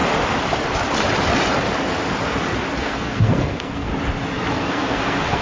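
Small waves washing on a sandy shore, with wind on the microphone. A brief low thump about two-thirds of the way through.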